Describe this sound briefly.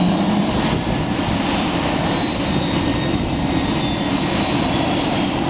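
Fairchild Hiller FH-1100 helicopter's Allison 250 turboshaft engine starting: a rising turbine whine.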